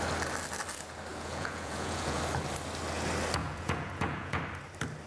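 Chef's knife chopping lemongrass stalks on a wooden cutting board: a run of five or six sharp knocks, about three a second, in the second half, over a steady hiss.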